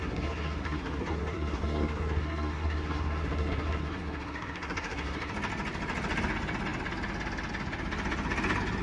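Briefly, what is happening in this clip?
Sonalika 740 tractor's diesel engine running at low speed while the tractor is driven.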